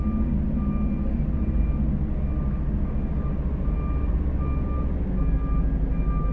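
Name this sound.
reversing alarm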